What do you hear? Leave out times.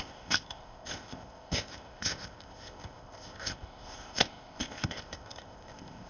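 A small metal hand digging tool scraping and scooping through gritty, stony soil, with irregular sharp scrapes and clicks as it catches on grit and pebbles.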